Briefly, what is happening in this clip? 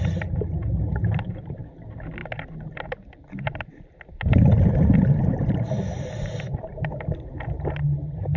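Scuba diver breathing through a regulator underwater: three loud bursts of exhaled bubbles, each ending in a short hiss. Small knocks and scrapes of gear handling come in between.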